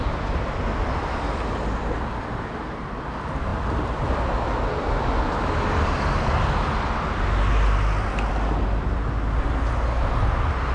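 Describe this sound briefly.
Street traffic: cars passing.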